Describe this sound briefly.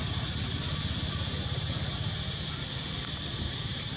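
Steady outdoor background rumble and hiss, with a thin high steady whine over it.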